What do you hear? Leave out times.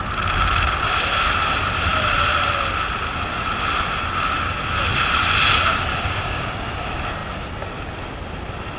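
Wind rushing over the camera of a paraglider in flight, a steady low buffeting, with a high steady tone that swells and fades, loudest in three stretches.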